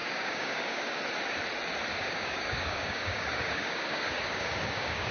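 River water flowing, a steady even rush, with some low irregular rumble from about two and a half seconds in.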